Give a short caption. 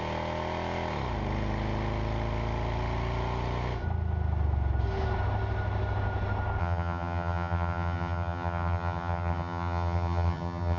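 Driving noise from under a 1998 Chevrolet Silverado: road and tyre noise over a low engine and exhaust rumble, with a thin whine that slowly falls in pitch.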